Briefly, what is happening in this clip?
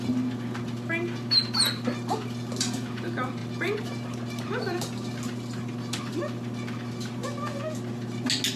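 Stainless steel dog bowl knocked and clanking a few times as a young shepherd dog noses and mouths it, with short high whines from the dog. A steady low hum runs underneath.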